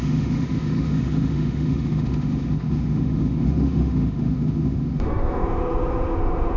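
Honda CBX1000 inline-six motorcycle engine running at low revs with an even, low rumble. About four and a half seconds in it switches abruptly to a steady, higher-pitched engine note heard from on board while cruising at constant speed.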